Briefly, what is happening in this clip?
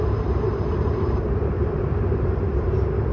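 Steady cabin noise of an Airbus A320 in flight, engines and airflow heard from inside the cabin: a deep, even rumble with a steady hum above it.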